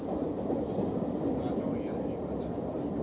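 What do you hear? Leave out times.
London Underground Circle Line train running through a tunnel, heard from inside the carriage: a steady rumble of wheels and running gear with a few faint clicks.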